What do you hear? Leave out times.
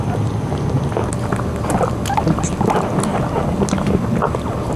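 Two-week-old Cairn Terrier puppy giving faint, short squeaks and whimpers as it crawls, among soft scattered clicks and rustles.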